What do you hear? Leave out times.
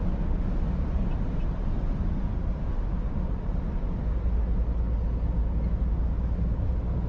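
Scania S500 truck's 13-litre straight-six diesel running steadily under way, a deep, even drone.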